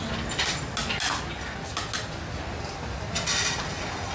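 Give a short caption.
Xiangqi pieces clicking against each other in a player's hand: a dozen or so short, sharp, irregular clicks, some in quick pairs.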